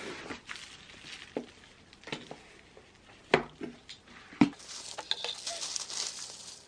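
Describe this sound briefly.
Unboxing by hand: packaging rustling and crinkling, with taps and knocks of boxes and items set down on a table.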